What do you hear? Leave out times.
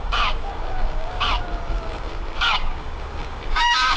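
A flock of greylag geese honking in flight: scattered calls, single and in quick runs.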